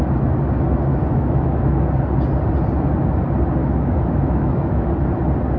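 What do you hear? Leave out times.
Steady cabin noise of a Boeing 737 MAX 8 in flight: the constant hum of its CFM LEAP-1B engine and the rush of air past the fuselage, heard from a window seat beside the engine.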